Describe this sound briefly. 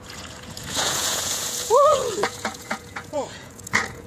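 A bucket of ice water dumped over a person's head.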